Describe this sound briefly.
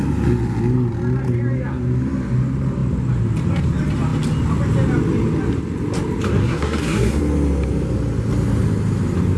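Cars driving slowly past one after another, their engines running.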